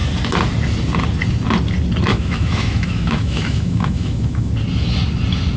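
Two people chewing bites of Almond Joy candy bars, coconut and almond in chocolate. The chewing is quiet, with a few sharp crunches of the almond: the loudest about half a second in and again about one and a half seconds in. A low steady room hum runs underneath.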